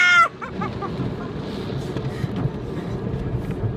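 A woman's high-pitched squeal, held for under a second at the start and falling slightly in pitch. After it, the automatic car wash machinery runs as a steady low rush, heard from inside the car.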